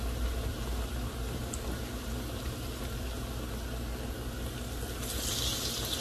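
Breaded eggplant slices frying in a pan of hot vegetable oil, a steady bubbling sizzle. About four and a half seconds in, another slice goes into the oil and the sizzle turns louder, with a sharper hiss.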